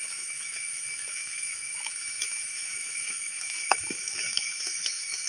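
Steady high-pitched insect chorus, two unbroken whining tones. Over it come faint scattered clicks and rustles as hands pull wild mushrooms from soil and leaf litter, the loudest about three and a half seconds in.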